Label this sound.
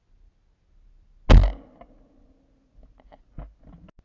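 shotgun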